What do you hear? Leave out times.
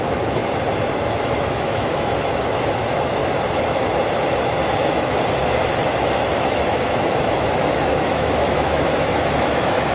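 Passenger coaches of a departing train rolling past a station platform: a steady rumble of wheels on rail.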